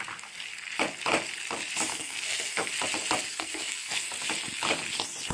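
Metal spatula stirring wet flattened rice (poha) through a tempering in a metal kadai: irregular scrapes and clinks of the spatula against the pan over a faint sizzle.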